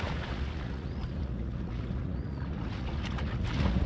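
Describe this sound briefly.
Doberman splashing through shallow water with wind on the microphone.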